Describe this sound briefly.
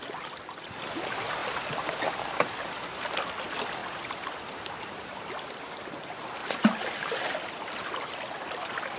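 Small waves lapping at a lakeshore, a steady wash with light splashes.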